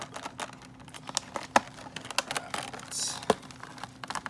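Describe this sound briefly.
Hands handling a fashion doll in its cardboard-and-plastic packaging, making a run of small clicks, taps and rustles as the plastic securing ties are worked loose.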